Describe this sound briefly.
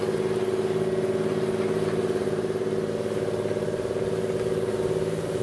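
John Deere 8430 tractor's diesel engine running while pulling a Horsch Tiger cultivator.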